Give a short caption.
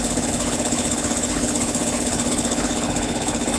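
Factory machinery running, including an automatic turntable stretch-wrapping machine wrapping a pallet: a loud, steady hum with a high hiss.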